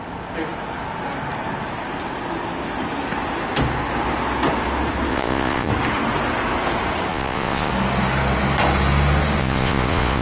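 Street noise with a motor vehicle engine running in a low steady hum from about four seconds in, and several sharp knocks, the loudest about six seconds in.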